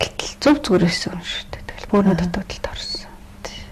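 Speech only: a person talking softly in short phrases.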